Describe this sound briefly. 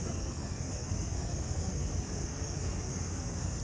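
Steady outdoor background noise.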